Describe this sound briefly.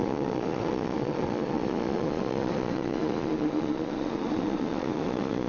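MTR M-Train electric metro train slowing to a stop at the platform.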